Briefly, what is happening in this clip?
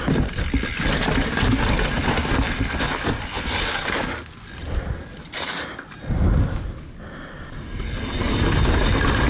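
Mountain bike ridden downhill over rocks and dirt.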